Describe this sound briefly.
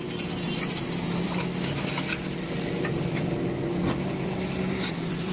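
Hand wire brush scrubbing the finned metal casing of an old electric water-pump motor: a steady rasping full of small scrapes and clicks. A low engine hum runs underneath.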